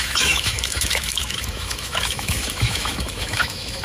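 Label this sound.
water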